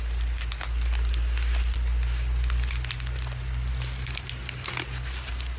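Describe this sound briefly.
Small snack packet of peas crinkling and crackling as fingers work at it and tear it open, in scattered short crackles.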